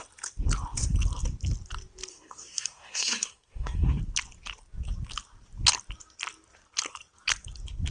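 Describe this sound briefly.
Close-miked chewing of soft steamed momos (dumplings): moist mouth sounds and small clicks in uneven bouts, with short pauses between mouthfuls.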